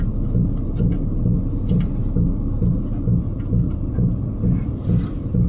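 Soldering iron working the joints on a circuit board, giving scattered small, sharp clicks. Under them runs a steady low ticking of roughly three to four beats a second.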